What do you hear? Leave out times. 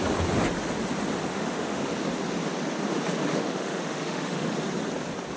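Sea surf washing against breakwater rocks.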